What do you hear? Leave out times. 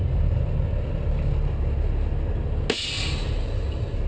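Peterbilt 379 big-rig diesel engine heard from inside the cab, running steadily.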